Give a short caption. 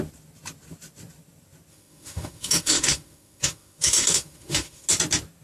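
Irregular light clicks and knocks of metal parts being handled: hex nuts on a threaded steel rod of a RepRap Prusa Mendel frame being turned by hand while the frame spacing is checked with a wooden measuring stick.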